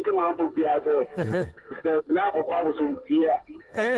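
Speech: a person talking, with the narrow, thin sound of a telephone line.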